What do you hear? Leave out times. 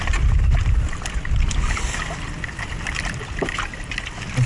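Shallow water sloshing and splashing inside a net fish trap as people wade and trapped fish move in the crowded water.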